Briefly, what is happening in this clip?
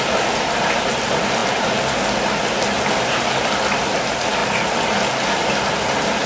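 Steady rain falling on a campervan's roof and windows, heard from inside: an even, unbroken hiss with no let-up.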